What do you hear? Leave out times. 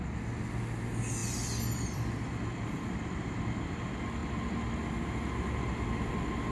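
Taiwan Railway EMU3000 electric multiple unit pulling out of the station: a steady low rumble of its wheels and motors that grows slightly louder as it gathers speed.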